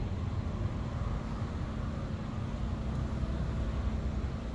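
Steady low rumble of a moving open-top double-decker tour bus and the road traffic around it, heard from the open upper deck, with a faint steady engine hum.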